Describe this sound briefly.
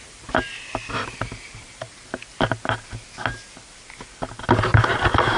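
Handling noise on the camera's microphone: scattered clicks and knocks.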